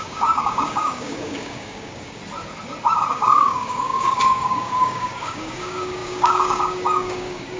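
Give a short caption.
Caged zebra dove (perkutut) cooing.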